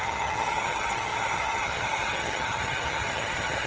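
Handheld electric heat gun running steadily: a constant blowing hiss with a faint steady whine, aimed at the end of a plastic spiral suction hose to soften it.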